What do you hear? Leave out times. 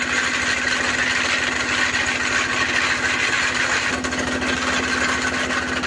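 Diesel engine running steadily, driving a belt-driven sugarcane roller mill (trapiche) as cane stalks are fed through and crushed.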